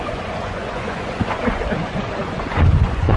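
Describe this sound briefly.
A steady, even hiss outdoors.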